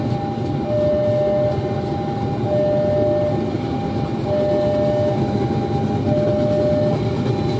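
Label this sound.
level crossing alarm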